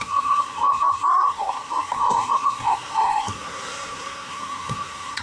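A person whistling a short, wandering tune for about three seconds. Scattered clicks from a laptop touchpad and keys are heard alongside.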